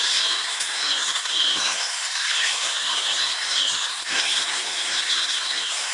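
Electric drill boring holes into a block of babool wood for a hand plane's blade slot. The motor whine wavers up and down in pitch as the bit loads and frees in the wood.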